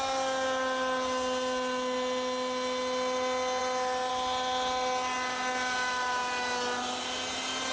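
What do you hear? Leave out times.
A stationary woodworking power tool running at full speed with a steady whine as a board is fed through its cutter.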